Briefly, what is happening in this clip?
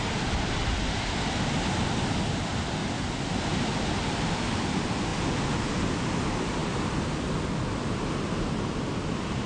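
A 100-foot waterfall pouring into its plunge pool: a loud, steady rush of falling water.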